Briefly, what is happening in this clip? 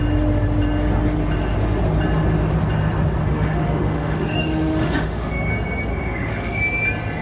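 Passenger train's bilevel dome railcars rolling slowly past: a steady rumble of wheels on rail with faint squealing tones.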